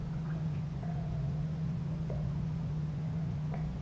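A man taking a sip of stout from a glass, with a few faint small swallowing and glass sounds over a steady low hum in a quiet room.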